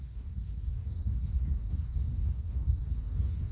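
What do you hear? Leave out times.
Crickets chirping in a steady, unbroken high trill.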